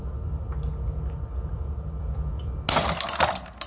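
Yo-Zuri Super Braid 8-strand 20 lb braided fishing line snapping under tension about three seconds in: a sudden sharp crack followed by a couple of clattering knocks. The line has reached its actual breaking strength, about 43 lb on the scale.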